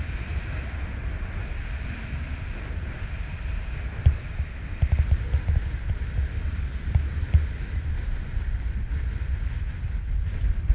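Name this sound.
wind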